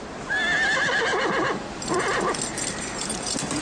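A horse whinnying: one long quavering call starting about half a second in, then a shorter call, followed by a few sharp clicks near the end.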